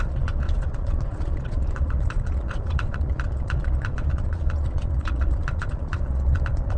3136 Rosa Parks
Two condenser mics placed next to a window inside an abandoned house. Sounds of char crumbling as doors are opened and closed. Investigations with a contact mic and bullhorn.
Detroit, MI, USA